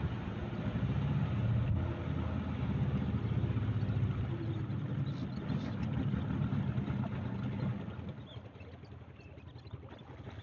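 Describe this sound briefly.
Small fishing boat's motor running steadily.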